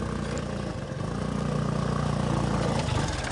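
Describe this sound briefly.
ATV (quad) engine running as the machine drives past close by.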